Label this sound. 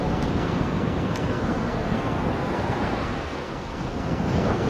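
ocean waves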